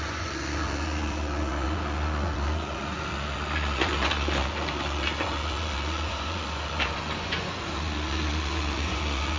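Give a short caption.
Compact excavator's diesel engine running steadily as a low hum.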